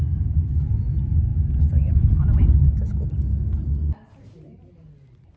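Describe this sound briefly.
Low, steady rumble inside a moving car's cabin: road and engine noise.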